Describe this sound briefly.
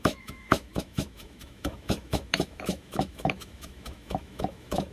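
Stone pestle pounding mackerel and chillies in a granite mortar.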